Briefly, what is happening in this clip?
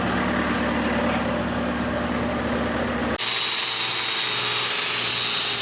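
A machine's engine idles steadily.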